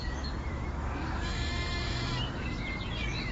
radevormwald, am sportplatz: schafweide - the city, the country & me: sheep-run
birds and sheep
the city, the country & me: may 8, 2011
Radevormwald, Germany, 8 May 2011, ~19:00